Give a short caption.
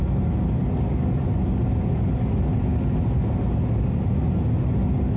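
Steady airliner cabin noise: jet engine and airflow rumble heard from a window seat over the wing during the descent to landing.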